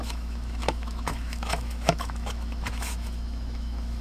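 A person chewing a mouthful of sandwich: a string of short, irregular wet clicks and smacks, the sharpest about two seconds in, over a steady low hum.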